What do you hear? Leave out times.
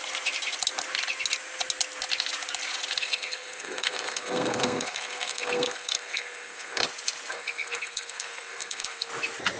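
Light, irregular metallic clicks and clinks as a bracket is set on a motorcycle engine's crankcase and screwed down by hand with a screwdriver.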